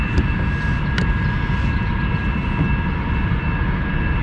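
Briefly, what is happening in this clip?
Steady low rumble of wind on the microphone over open water, with a faint, steady high whine above it and a few light clicks.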